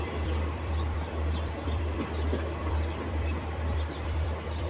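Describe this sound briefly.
Indian Railways ICF passenger coaches running past at speed.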